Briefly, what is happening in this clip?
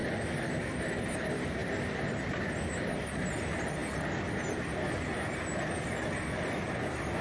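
Engine-driven machinery of a round-to-square hay bale converter running steadily.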